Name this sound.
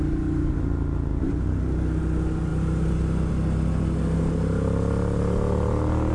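motorcycle engine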